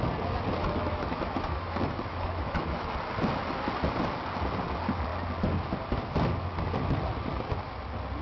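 Fireworks display: a continuous, dense stream of overlapping bangs and crackles from many shells bursting.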